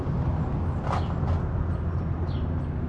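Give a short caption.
An engine idling steadily with a low, even hum.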